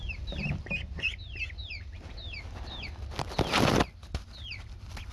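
Young poultry peeping over and over in short, falling chirps. A loud rustle lasting about half a second comes about three and a half seconds in.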